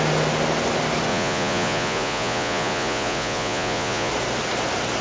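Hurricane rain band: heavy wind-driven rain and gusting wind making a steady, even hiss. A low hum from a passing car fades out about two seconds in.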